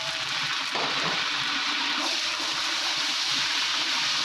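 Fresh curry leaves sizzling in hot oil with fried onions and ginger-garlic paste in a large aluminium pot, stirred with a wooden spatula. A loud, steady sizzle that grows a little stronger about two seconds in.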